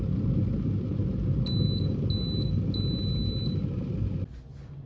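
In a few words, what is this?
electric kettle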